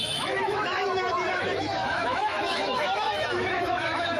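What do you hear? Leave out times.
A crowd of men talking over each other: loud, continuous overlapping chatter in which no single voice stands out.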